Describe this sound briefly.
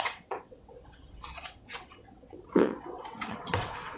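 A man chewing and eating, with scattered small clicks of cutlery and plate.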